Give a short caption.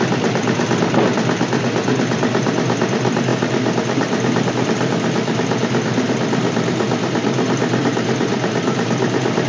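Automatic polishing-wheel sewing machine with a spiral sewing device running steadily, a fast, even mechanical clatter as it stitches.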